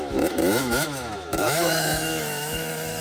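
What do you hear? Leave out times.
Dirt bike engine revving up and down in quick swells.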